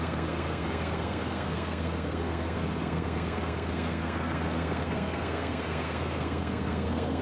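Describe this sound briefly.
French Navy Aérospatiale Alouette III helicopter running steadily in a hover and slow flight: the rotor makes a steady low beat over the turbine noise.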